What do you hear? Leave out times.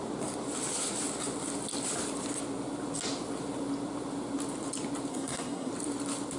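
Close-miked eating: a person chewing a mouthful of spaghetti, with wet mouth sounds and scattered small clicks.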